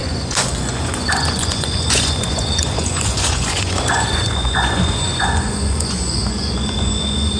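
Night-time tropical forest ambience: a steady, faint, high chirring of night insects, with a few soft brief rustles.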